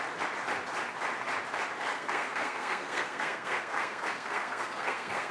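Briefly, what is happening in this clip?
Audience applauding: many people clapping in a dense, steady patter that breaks out abruptly and holds at an even level.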